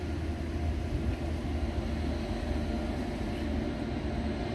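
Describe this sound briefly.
WAG-9 electric locomotive hauling a loaded freight train of open coal wagons, approaching and passing. It makes a steady rumble of wheels on rail that grows gradually louder as the train draws near.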